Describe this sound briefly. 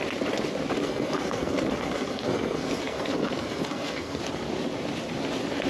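Mountain bike being pedalled along a dirt singletrack.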